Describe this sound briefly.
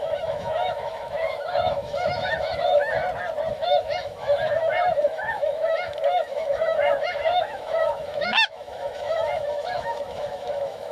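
Snow geese calling, a dense chatter of many short overlapping honks.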